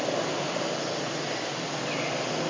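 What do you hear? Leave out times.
Steady outdoor background noise, an even rush without clear pitch.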